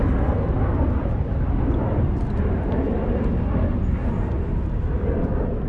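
Steady low outdoor rumble with no clear pitch, with a few faint clicks.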